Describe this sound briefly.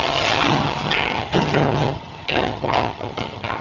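Cardboard scraping and rustling with a run of irregular knocks and clatters as a lawn mower is pulled out of its shipping box.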